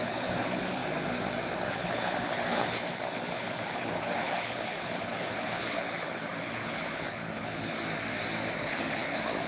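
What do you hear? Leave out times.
A de Havilland Canada DHC-6 Twin Otter floatplane's twin turboprop engines idling on the water: a steady propeller drone with a steady high turbine whine over it.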